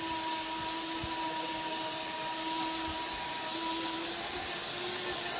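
Stainless-steel high-speed dry grinder (swing-type flour and spice mill, rated 1500 W and 36,000 rpm) running flat out on a timed grind: a steady, loud high whine over the rush of the contents being milled, while the hopper is rocked on its stand.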